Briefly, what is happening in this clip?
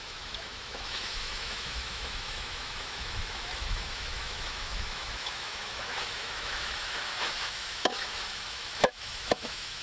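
Minced meat sizzling as it is stir-fried in a metal wok, with a steady hiss throughout.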